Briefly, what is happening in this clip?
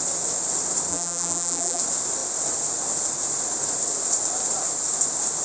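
Steady light rain falling on a wet road and the roofs around it, an even hiss that holds with no thunder.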